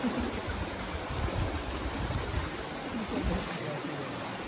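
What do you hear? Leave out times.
Water of the Kamenice river rushing steadily.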